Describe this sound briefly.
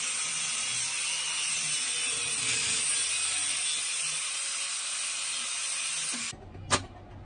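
Angle grinder cutting through a coil of steel round bar to part it into rings.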